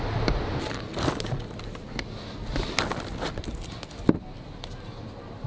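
Handling noise: rustles and scattered short knocks over a steady background hiss, with the loudest knock about four seconds in, as a bunch of bananas is picked from a produce display.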